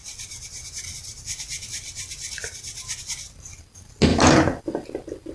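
Fast, even scrubbing strokes against a small IR receiver circuit board wet with CTC solvent, as the board is cleaned. The strokes stop a little before three and a half seconds in, and a short, louder knock follows about half a second later.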